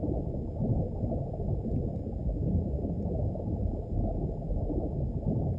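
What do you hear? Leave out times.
Muffled rush and rumble of stream current heard underwater through a GoPro's waterproof housing.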